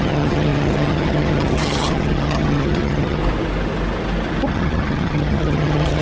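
Steady low mechanical hum, with a few light clinks and taps from the sundae-making.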